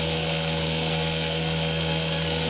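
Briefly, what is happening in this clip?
Case 560 trencher's engine running at a steady speed while its D125 backhoe's boom and bucket are moved, the note shifting slightly a few times.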